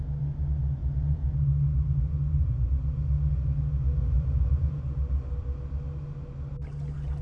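Wind buffeting the microphone, a fluttering low rumble. About six and a half seconds in, the sound of trickling shallow water joins in.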